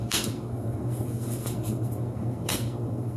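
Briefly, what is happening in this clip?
Tarot cards being drawn from a deck and laid on a cloth table mat.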